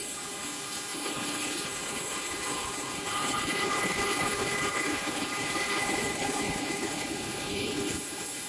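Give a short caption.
CF-DZ1625ATC1 CNC wood router's spindle cutting a ring out of a wooden panel.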